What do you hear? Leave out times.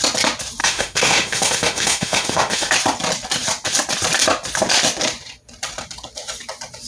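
Tarot cards being shuffled by hand.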